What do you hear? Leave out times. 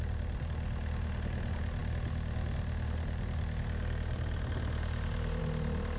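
Yanmar VIO50-U mini excavator's four-cylinder diesel engine idling steadily, heard close up in the open engine compartment.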